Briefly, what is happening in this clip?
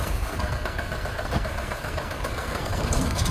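Hoa Mai dump truck's engine running under load as the hydraulic hoist raises the bed and a load of sand slides out onto the road, with a steady low engine note under a rushing hiss.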